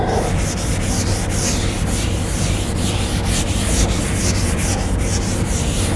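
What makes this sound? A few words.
blackboard eraser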